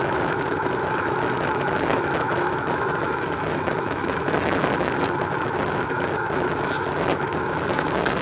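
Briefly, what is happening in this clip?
Steady rolling and rushing noise of a bicycle ride picked up by a bike-mounted camera: tyres on the tarmac cycle lane and air over the microphone, with a few sharp clicks or knocks as bumps jolt the mount.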